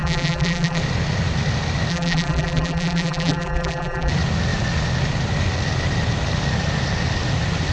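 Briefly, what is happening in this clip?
Flex-wing microlight trike in flight: its engine and pusher propeller drone steadily under a rush of air. A thin high whine rides on top and drops out briefly a few times.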